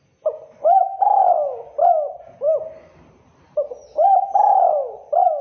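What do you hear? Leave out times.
Spotted dove (tekukur) cooing.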